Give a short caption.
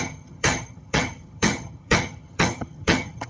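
Blacksmith's hand hammer striking a hot bar on an anvil.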